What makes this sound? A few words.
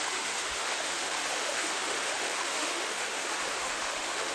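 river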